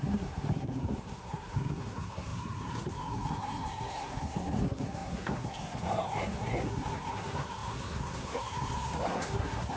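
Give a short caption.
A siren wailing slowly.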